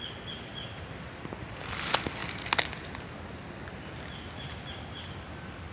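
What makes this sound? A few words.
leaves rustling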